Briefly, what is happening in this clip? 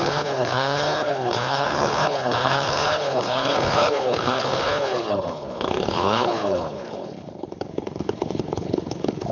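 Stihl 070 two-stroke chainsaw at full throttle ripping along a dead bayur log, its engine screaming with the pitch dipping and recovering over and over as the chain bogs in the tough, stringy wood and struggles to bite.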